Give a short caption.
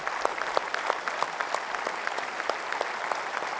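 Large crowd in an arena applauding steadily, thousands of hands clapping at once.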